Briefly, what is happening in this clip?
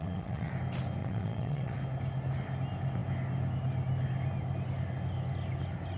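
Steady, even-pitched drone of an idling engine, with faint short high chirps over it.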